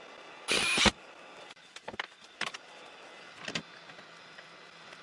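A Ryobi cordless drill whirs in one short burst, driving a screw through a lathe faceplate into an ash bowl blank, followed by a few light knocks as the heavy blank is fitted onto the lathe spindle.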